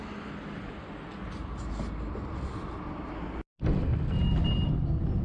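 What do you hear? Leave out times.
Street traffic noise at a roadside bus stop, slowly growing louder. After a sudden cut, the louder low rumble of a city bus heard from inside the cabin while it moves.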